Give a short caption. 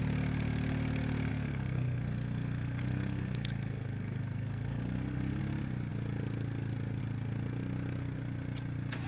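Off-road vehicle engines idling and revving, with the pitch rising and falling.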